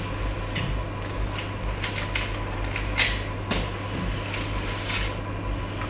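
A paper burger wrapper crinkling in scattered short crackles while a burger is handled, bitten and chewed, the sharpest crackle near the middle, over a steady low hum.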